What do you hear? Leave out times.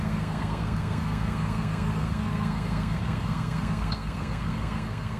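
A machine running with a steady low hum.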